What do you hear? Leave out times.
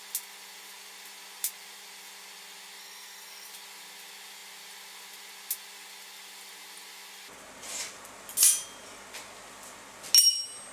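Steel tools clicking and clinking on the face of an anvil as a steel rule and scriber are handled and laid down, over a steady background hum.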